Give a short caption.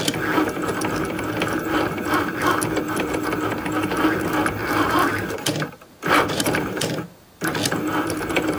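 A Cricut cutting machine's motors whine as they drive a heated Foil Quill across the mat to press foil onto the card.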